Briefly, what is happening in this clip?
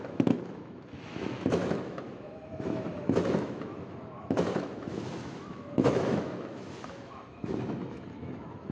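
Fireworks going off.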